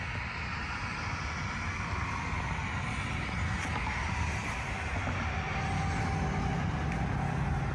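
A motor vehicle engine running close by: a steady low rumble with a faint hum that grows slowly louder, with a few small clicks.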